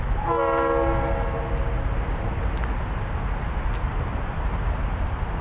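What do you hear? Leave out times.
Air horn of Ann Arbor Railroad diesel locomotive 2368, out of sight, sounding five chord blasts, three long and two short. A steady high insect drone and a low rumble run underneath.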